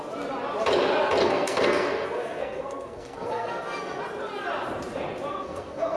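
Boxing gloves landing punches in an exchange: three sharp thuds about half a second in, the loudest sounds, echoing in a large hall, with spectators' voices and shouts around them.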